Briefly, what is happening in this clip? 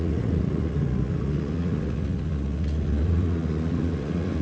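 Motorcycle engines running at low speed in slow traffic.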